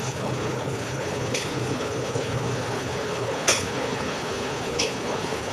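Kitchen dishes and utensils clinking four times as food is plated, the loudest knock about two-thirds of the way through, over a steady background hum.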